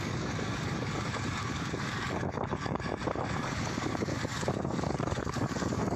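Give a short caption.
Wind rushing over the microphone and road noise from a moving motorcycle, its engine running steadily at cruising speed.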